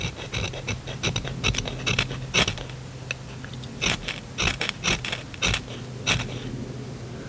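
Ferro rod struck with a steel striker over birch-bark tinder: about fifteen quick, sharp scrapes at an uneven pace, throwing sparks to light the fire.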